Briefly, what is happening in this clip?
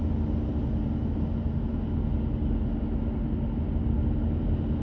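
Car driving at a steady speed: an even, low rumble of engine and tyres on the road with a constant low hum, unchanging throughout.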